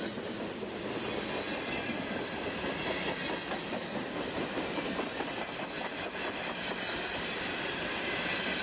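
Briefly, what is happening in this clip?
Freight cars rolling steadily past at close range, with a continuous rumble and clatter of steel wheels on the rails.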